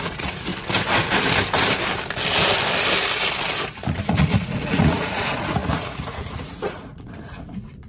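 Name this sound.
crinkling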